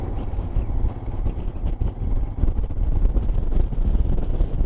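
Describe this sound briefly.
Royal Enfield Himalayan's single-cylinder engine running steadily as the motorcycle is ridden.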